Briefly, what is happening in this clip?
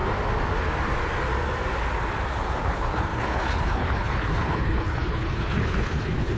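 Riding a Dualtron electric scooter: steady wind buffeting on the microphone and low rolling rumble.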